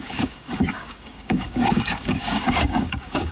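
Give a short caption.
Plastic centre-console trim and storage tray of a Jaguar X-Type being fitted back into place by hand: scattered clicks and knocks with plastic rubbing on plastic, a few louder knocks among them.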